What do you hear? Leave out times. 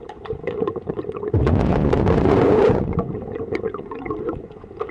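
Underwater breathing of a diver.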